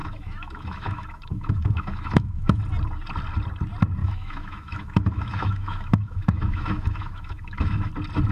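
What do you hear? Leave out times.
Kayak paddling heard muffled through a waterproof camera case on a chest strap: a loud, uneven low rumble of water and wind, with frequent knocks and clicks as the paddles work.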